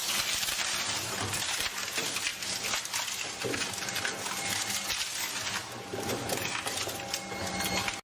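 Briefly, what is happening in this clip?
Twin-shaft shredder's hooked cutter rotors tearing wooden boards into splinters: dense cracking and splintering of wood over the machine's steady hum.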